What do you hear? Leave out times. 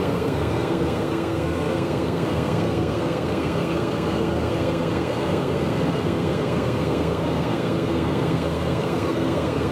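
Humidification plant's air-handling machinery running around a rotary drum air filter. It makes a loud, steady rush of air with a constant machine hum.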